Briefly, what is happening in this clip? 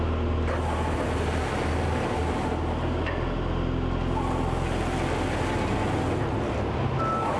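DSSH-LTI-30 double-shaft shredder running with a steady low machine hum.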